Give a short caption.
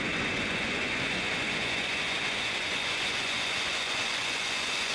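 Rocket engine running during powered ascent, heard through a camera mounted on the rocket: a loud, steady rushing noise with a few high, steady whistling tones over it.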